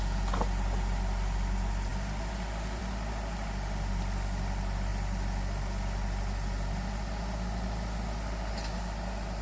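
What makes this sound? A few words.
backhoe loader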